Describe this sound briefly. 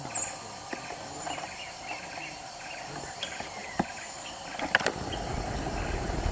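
Outdoor forest ambience.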